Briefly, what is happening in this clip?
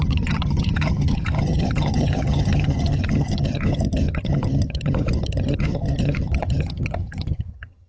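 Close-miked ASMR 'helicopter' trigger: a loud, continuous rumbling with a scraping texture.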